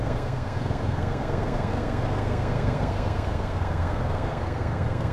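Sport motorcycle engine running steadily at low road speed, a continuous low hum heard from the rider's seat.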